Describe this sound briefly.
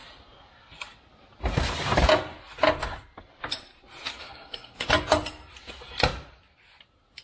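Long-handled ratchet wrench turning a rear cradle bolt the extra 90 degrees past 74 ft-lb, the angle-torque step of tightening. It comes in bursts of clicking and metal scraping with short pauses between.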